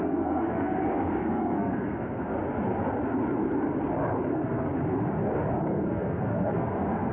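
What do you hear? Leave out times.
Lockheed Martin F-35 Lightning II's single Pratt & Whitney F135 afterburning turbofan, heard from the ground as a steady, loud jet rumble while the fighter manoeuvres hard overhead.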